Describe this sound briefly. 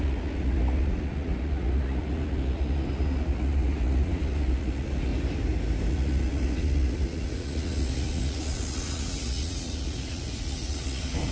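CSX freight train of enclosed autorack cars rolling steadily past, a continuous rumble of steel wheels on the rails with high squealing from the wheels.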